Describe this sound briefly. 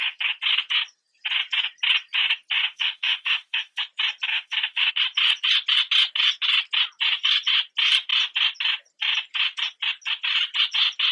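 Yellow-vented bulbul's lure call.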